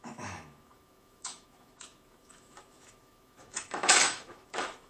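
Eating and food-handling sounds: a brief low hum with falling pitch and small lip smacks near the start, then a loud rustling burst about four seconds in and a shorter one near the end as hands move over the pile of fried chicken.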